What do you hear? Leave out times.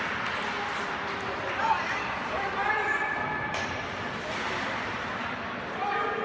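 Ice hockey game in play: voices of players and spectators calling out across the rink, with several sharp knocks of puck and sticks against the boards.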